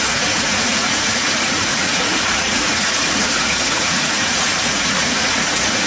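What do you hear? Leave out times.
Bathtub filling from the tap: a steady gush of water pouring into the water already in the tub.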